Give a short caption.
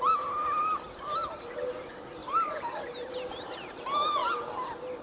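Birds calling, with short repeated whistled notes that rise and fall.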